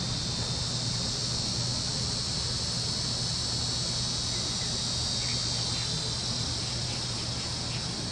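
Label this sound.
cicada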